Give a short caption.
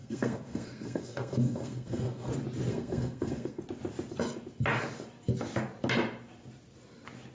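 A thin wooden rolling pin (oklava) rolling out a ball of dough on a floured countertop. It makes repeated rubbing rolling strokes in uneven spurts, with light knocks of wood on the counter.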